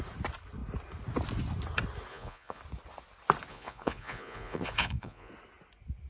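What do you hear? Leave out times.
A hiker's footsteps on a rocky trail.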